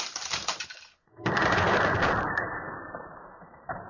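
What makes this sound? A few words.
Lego bricks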